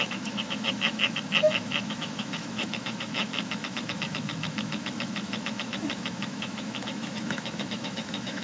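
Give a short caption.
Land hermit crabs chirping during a shell fight.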